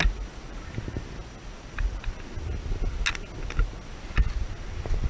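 Three sharp knocks against the camera, one just after the start, one about three seconds in and the loudest about a second later, with fainter clicks between, over a low wind rumble on the microphone.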